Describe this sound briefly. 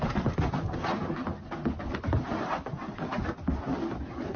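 A dog panting heavily, in short irregular breaths.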